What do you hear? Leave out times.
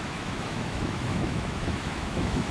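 Whitewater rapids rushing steadily over a breaking standing wave, with wind buffeting the microphone.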